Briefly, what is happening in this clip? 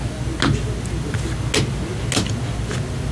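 Irregular sharp clicks and taps of hard plastic as a card holder is handled and set down on the table, about eight in all.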